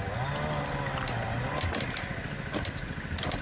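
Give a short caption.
Footsteps on a walkway of lashed bamboo poles.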